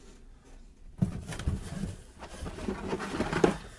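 Hands rummaging in a cardboard shipping case of carded Hot Wheels cars: blister-packed cards rustling, scraping and clacking against each other and the cardboard. It starts about a second in, with the sharpest click near the end.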